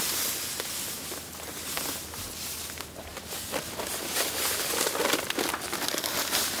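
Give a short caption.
Playground sand pouring from a plastic bag onto a rifle lying on gravel, a steady hiss with the bag crinkling and rustling as it is tipped and shaken.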